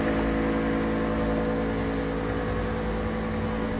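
Steady low electrical hum with a faint hiss underneath: quiet room tone, with nothing else happening.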